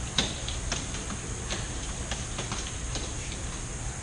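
Irregular light clicks and taps from nunchaku being swung through twirls and back-and-forth passes, over a steady low hum of fans.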